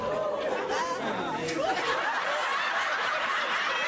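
Sitcom studio audience laughing, many voices overlapping in a sustained, even laugh.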